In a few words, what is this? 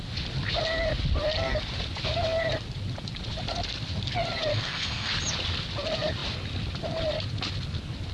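animal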